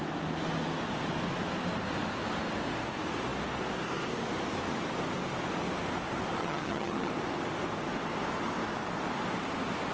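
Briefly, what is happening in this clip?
Steady road traffic noise from a busy multi-lane road.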